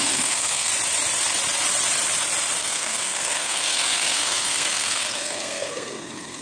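Oil sizzling steadily in a frying pan as leaf-wrapped fish-roe parcels fry, fading away in the last two seconds.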